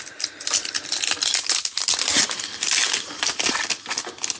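Foil wrapper of an Upper Deck hockey card pack being torn open and crinkled by hand: a run of sharp crackles, busiest around the middle.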